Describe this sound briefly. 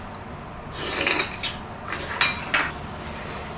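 Mouth sounds of people eating balut, boiled fertilized duck eggs: a few short slurping and sucking bursts.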